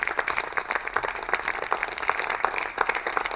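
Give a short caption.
Audience applauding, a faint, dense and steady patter of many hands clapping.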